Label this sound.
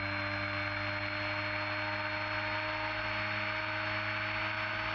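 model airplane motor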